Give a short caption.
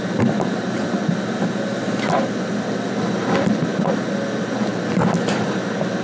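Handling noise from a phone camera being picked up and repositioned on a desk: scattered sharp clicks and knocks at irregular intervals.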